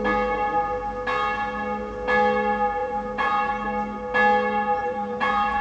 Place du Breuil, Pont-en-Royans, France - Midi à Pont en Royan
center of the village, it is midday the church bell is manifesting itself
Il est midi à Pont en Royan la cloche de l'église se manifeste